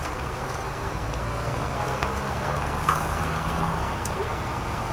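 Bicycles rolling past on pavement over a steady low rumble of traffic, with a few light clicks and rattles.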